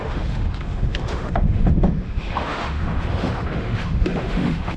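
Kayak paddle strokes dipping and splashing in the water at irregular intervals, with wind buffeting the microphone.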